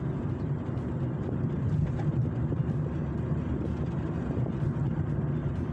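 Road and engine noise inside the cabin of a moving Kia Rio: a steady low rumble.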